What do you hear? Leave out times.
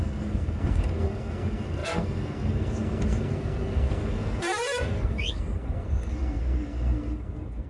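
Bus engine running steadily, heard from inside the driver's cabin.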